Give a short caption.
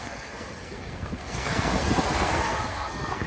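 Small lake waves lapping and washing onto a pebble shore, with wind on the microphone.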